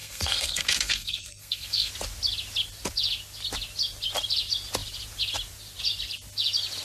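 Small birds chirping, short quick calls repeating every half second or so, with a brief louder burst of noise about half a second in.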